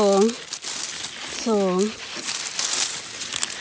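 Dry fallen leaves and moss crackling and rustling as a gloved hand digs at the forest floor and pulls out a pair of scaber-stalk boletes.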